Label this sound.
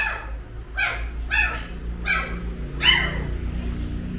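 dog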